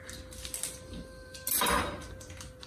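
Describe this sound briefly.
A small food packet being opened by hand: scattered light clicks and crinkles.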